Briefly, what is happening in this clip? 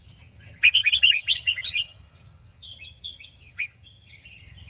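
Red-whiskered bulbul singing.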